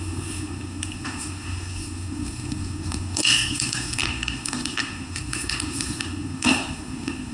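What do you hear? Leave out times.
Small plastic slime containers being handled and clicked open, with scattered sharp clicks and snaps and short bursts of crinkling and rustling as sequins and glitter are sprinkled, separated by quiet gaps.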